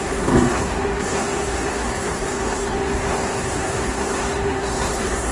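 Gravity-feed airbrush spraying paint onto an acrylic model: a steady hiss of air and paint, broken briefly three times as the trigger is let off. A steady low hum runs underneath.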